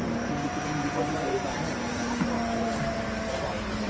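Coffee vending machine running with a steady mechanical hum as it dispenses coffee into a paper cup.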